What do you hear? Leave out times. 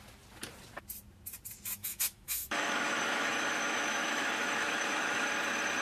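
Milling machine spindle running steadily while an end mill cuts a groove in a vise soft jaw.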